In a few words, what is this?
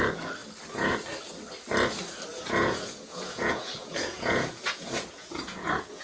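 pig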